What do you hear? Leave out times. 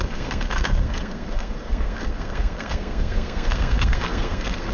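Wind rumbling on the microphone while riding a bicycle over a bumpy dirt track, with the bike rattling and knocking over the ruts.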